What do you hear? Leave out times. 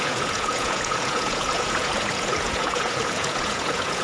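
Shallow, fast river running over stones and gravel in small rapids: a steady rush of water.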